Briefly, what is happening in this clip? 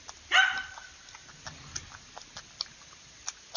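Groundhog chewing a piece of peach at close range: faint, irregular chewing clicks and smacks.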